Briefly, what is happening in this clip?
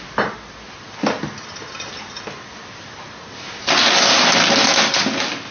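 Handling a plastic bag of potting soil and a plastic planter box: crinkling and rustling of the bag, light knocks of plastic, and soil being poured into the planter, in irregular noisy bursts with short pauses.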